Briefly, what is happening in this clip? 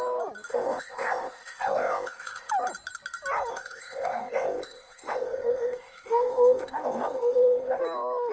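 Running hounds baying in long, drawn-out howling calls, again and again, at a wild boar they have cornered in thick brush.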